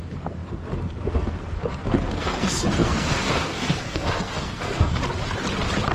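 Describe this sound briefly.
Wind on the microphone and lapping water around a plastic sit-on-top kayak.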